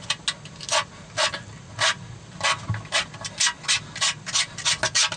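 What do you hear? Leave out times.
Steel notched trowel scraping and combing thin-set mortar across the shower floor in quick repeated strokes.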